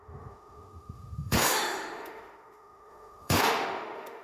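Two shots from a .22 pistol, about two seconds apart, each a sharp crack that fades off. The first is followed by the ring of the bullet striking a steel target, and a steel plate keeps ringing on one faint note between the shots.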